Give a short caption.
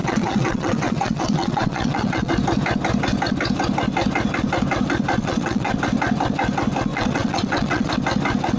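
Hebei 92 BH tractor engine running steadily at idle with an even, rapid beat, its V-belt pulley drive turning.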